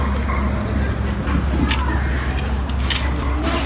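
Busy eatery background: a steady low rumble of road traffic under faint voices, with a couple of sharp clicks partway through.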